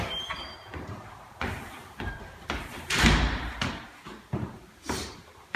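Footsteps climbing hardwood stairs: a string of dull thuds, roughly one a second, the heaviest about three seconds in.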